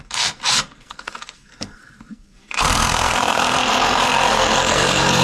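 A few short handling clatters, then, about two and a half seconds in, a cordless impact driver runs steadily for nearly three seconds, driving a long screw into a wooden framing board.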